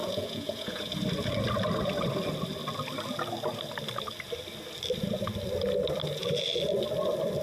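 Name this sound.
water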